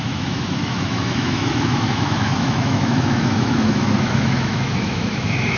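Steady low rumble of a motor vehicle engine running, with a faint high-pitched tone coming in near the end.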